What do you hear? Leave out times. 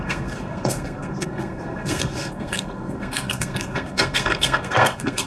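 Eating at the table: scattered small clicks and taps of utensils against bowls and dishes.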